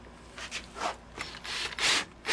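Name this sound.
cordless drill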